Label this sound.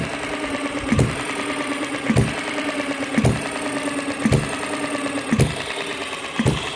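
model engine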